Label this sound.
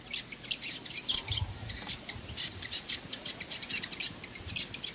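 fantail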